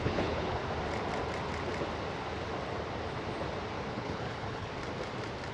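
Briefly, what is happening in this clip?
Diesel train running on the rails: a continuous rumble of wheels on track.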